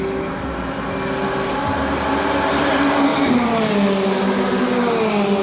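Formula Renault single-seater race car engine at high revs, its pitch rising as it approaches and then dropping sharply about three and a half seconds in as it passes, with a second falling sweep near the end.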